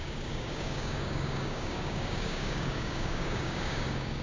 Ln., Sec., Heping E. Rd., Da’an Dist. - Construction Sound
Traffic Sound, Construction Sound, Building site, Building demolition renovation
Sony PCM D50+ Soundman OKM II